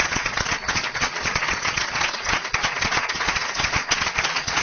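Audience applauding: dense, steady clapping with no rhythm.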